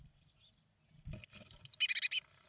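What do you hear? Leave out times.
Blue tit chicks inside a wooden nest box calling in loud bursts of high, rapid chirps.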